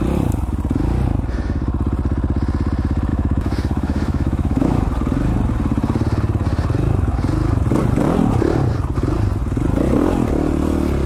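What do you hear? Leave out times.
Dirt bike engine running under load, its revs rising and falling as the throttle is worked.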